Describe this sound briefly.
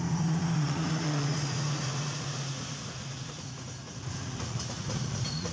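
GE CC 206 diesel-electric locomotive hauling a container freight train approaches and passes close by.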